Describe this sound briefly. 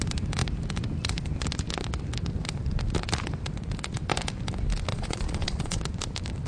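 Campfire crackling, with irregular sharp pops and snaps over a steady low rumble.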